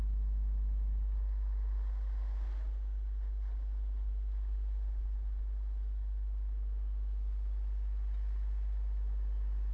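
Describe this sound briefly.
A 1978 Scania 111 truck's straight-six diesel engine running with a steady low rumble as the truck drives about.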